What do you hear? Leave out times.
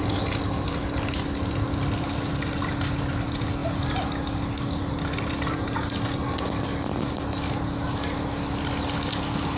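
Domestic ducks dabbling with their bills in a shallow dish of wet feed: soft wet slurping and splashing, with a few sharp clicks.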